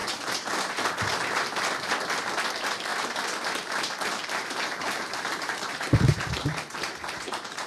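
Audience applauding, a dense steady clatter of many hands that starts at once and thins out near the end. A single low thump about six seconds in stands out above it.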